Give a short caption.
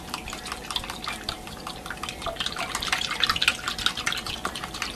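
A fork stirring jerky spices and cure into ice water in a bowl.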